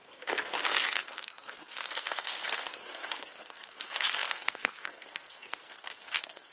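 Dry leaves and twigs rustling and crackling as branches are pushed aside and handled, in several bursts with small snaps.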